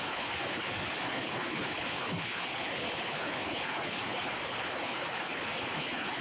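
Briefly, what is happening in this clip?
River water rushing steadily over a shallow rapid and low weir.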